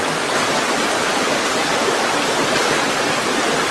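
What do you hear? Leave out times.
Snails and chilies simmering in a clay pan over a wood fire.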